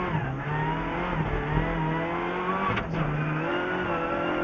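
Renault Clio Rally4's turbocharged four-cylinder engine heard from inside the cabin, accelerating with pitch climbing. There is a quick gear change with a click about three seconds in, then the pitch drops and holds steady near the end as the driver comes off the throttle.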